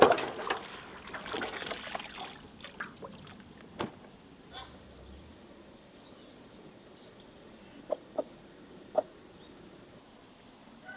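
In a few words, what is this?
mesh cover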